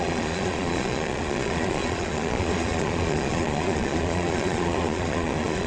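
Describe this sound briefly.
Diesel locomotive's multi-tone air horn sounding two long blasts.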